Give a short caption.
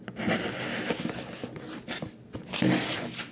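Cardboard tablet box handled and moved on a table.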